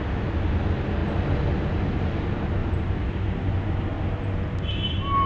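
Steady low outdoor background rumble, with one short high chirp about four and a half seconds in that ends on a lower note.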